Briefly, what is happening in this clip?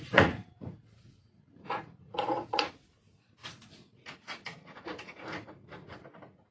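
Irregular knocks, clicks and clattering from the plastic end holders and steel rods of a sticker-cutting machine as a roll of sticker material is handled, slid along and fitted into place.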